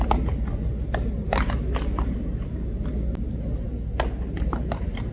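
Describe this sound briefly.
Irregular sharp knocks of baseball practice, balls smacking into gloves and off bats, over a steady low rumble of open-air ambience.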